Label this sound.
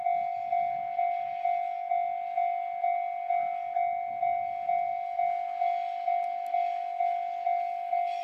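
level crossing bell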